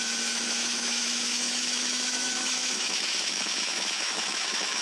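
Suzuki GT two-stroke twin motorcycle running at road speed, heard from the handlebars: a loud, steady, buzzy drone. A faint held note in it drops away about two and a half seconds in.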